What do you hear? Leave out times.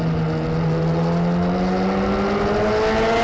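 A motorcycle at speed on a race track, heard from on board. The engine note rises and falls over and over as the rider opens and closes the throttle through the corners, under heavy wind noise on the microphone.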